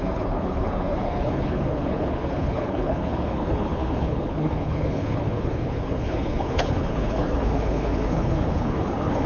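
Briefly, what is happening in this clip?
Continuous vehicle noise.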